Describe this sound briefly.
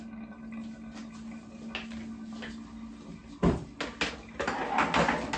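Kitchen handling noises.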